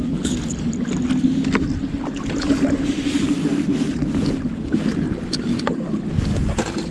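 Bass boat's motor humming steadily, with wind rumbling on the microphone and a few light knocks.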